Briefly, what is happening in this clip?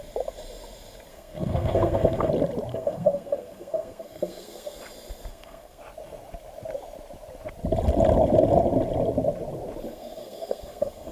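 Scuba diver breathing through a regulator.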